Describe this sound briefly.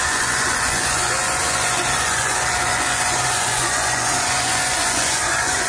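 Electric paint sprayer's motor running steadily, a blower-like hum with a hiss of air.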